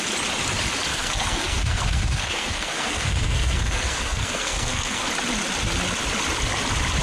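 Water running steadily in a mountain stream, an even rushing sound, with a few low rumbles on the microphone about one and a half, two and a half and five and a half seconds in.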